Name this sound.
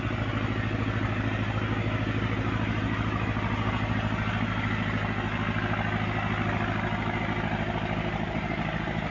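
engine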